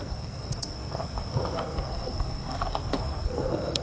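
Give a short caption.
DMK Bluemoon 1500 spinning reel on an ultralight rod being cranked and handled.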